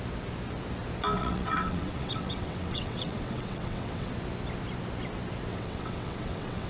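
Two loud calls from a bird, half a second apart, about a second in, followed by a few faint, short, high chirps from small birds.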